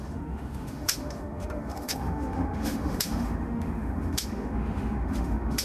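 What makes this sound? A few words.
secateurs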